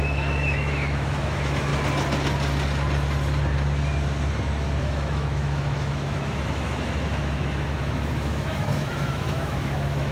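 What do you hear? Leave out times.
Diesel engine of a one-third-scale miniature railway locomotive running at a steady low drone as the train rolls along, with the rumble of wheels on the track, heard from the carriage close behind.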